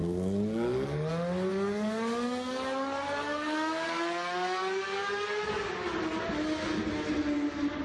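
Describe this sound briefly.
Motorcycle engines revving, with many overlapping rises and falls in pitch.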